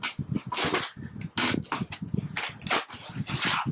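Black foam packing sheets being handled and lifted out of a cardboard box: a dense run of irregular rubbing and scraping of foam against foam and cardboard.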